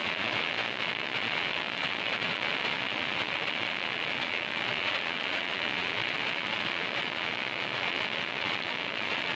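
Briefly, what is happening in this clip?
Steady rain falling on a corrugated metal roof and the surrounding plants, with occasional louder drop hits.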